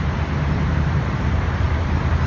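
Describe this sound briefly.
Steady hum of distant road traffic, with no single vehicle standing out.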